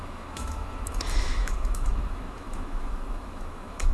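Computer keyboard keys clicking in a few scattered keystrokes as a line of code is typed.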